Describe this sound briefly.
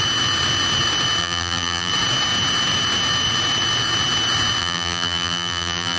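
Military helicopter's turbine engine running on the ground, a steady high-pitched whine over a lower hum.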